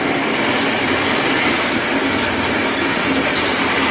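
Steady rushing and bubbling from a large pot of watery biryani masala boiling hard over a gas burner, with a few faint clicks about two and a half to three and a half seconds in.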